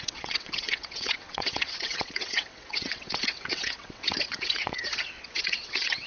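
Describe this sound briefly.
Saint Bernard lapping water from a stainless steel bowl.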